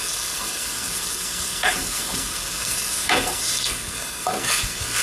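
Diced courgette, onion and garlic sizzling steadily in a stainless steel frying pan, stirred with a wooden spatula that scrapes and knocks against the pan a few times from about two seconds in.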